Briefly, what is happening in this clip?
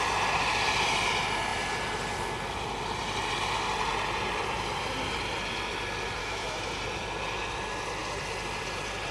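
Turbine-powered radio-controlled scale model Bell 412 helicopter in flight: a steady high turbine whine over the rush of the rotor.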